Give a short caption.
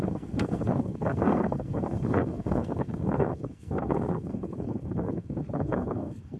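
Close, irregular rustling and crackling of hands working potting soil and handling thin plastic seedling pots.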